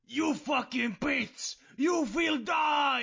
Speech > Solo speech
You fucking bitch you will die!
Recorded with Rode NT1-A
horror, human, male, man, movies, voice, yelling